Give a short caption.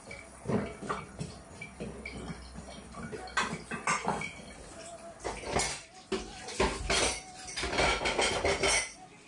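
Dishes and cutlery clattering and clinking on a kitchen counter.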